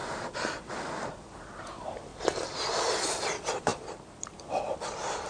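A person eating a hot spoonful of vegetable stew: faint blowing on the spoon to cool it, then soft chewing with small mouth clicks.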